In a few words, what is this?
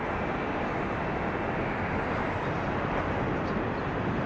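jet engine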